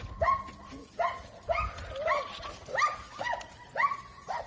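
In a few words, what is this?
dog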